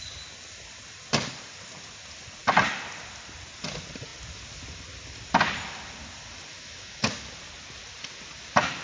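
Whole coconuts tossed one at a time onto a bamboo ox cart, each landing with a sharp thud against the wood. There are about six thuds, spaced a second or two apart.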